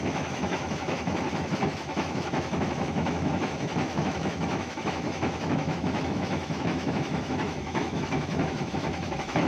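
A troupe of large barrel drums beaten with sticks, playing a fast, dense, continuous rhythm.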